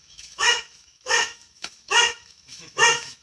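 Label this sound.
dog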